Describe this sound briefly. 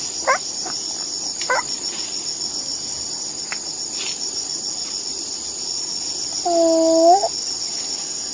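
Steady high-pitched insect chorus.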